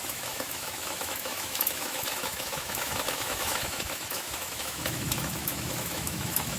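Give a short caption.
Light rain falling, the drops ticking faintly over a steady hiss, as the shower eases and nearly stops.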